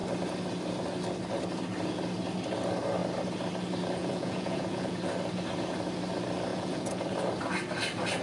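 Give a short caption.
Ragdoll mother cat purring steadily while nursing her newborn kittens, with faint soft sounds of the kittens suckling.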